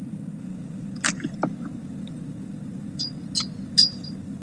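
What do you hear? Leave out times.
Steady low hum of room noise, with a few short, sharp clicks and squeaks scattered through it.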